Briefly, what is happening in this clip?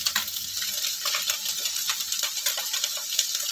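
Rice vermicelli with winged beans frying in a hot wok: a steady sizzle with frequent small clicks and scrapes from the metal spatula. The noodles are left on the heat to scorch slightly and form a crust.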